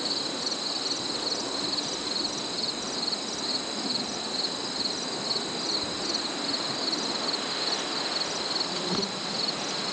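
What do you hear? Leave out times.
Insects chirping steadily in a high, even drone.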